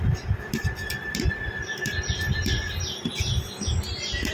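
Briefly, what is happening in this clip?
Aari hook needle punching in and out of stretched fabric while working chain stitch.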